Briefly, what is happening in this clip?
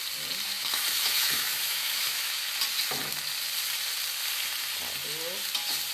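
Mushrooms sizzling in hot oil in a wok, stirred with a metal spatula that scrapes and knocks against the pan.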